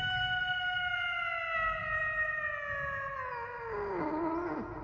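A long drawn-out howling call on one held note. About four seconds in it sags downward in pitch and breaks up.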